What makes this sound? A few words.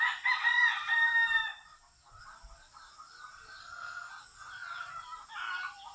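rooster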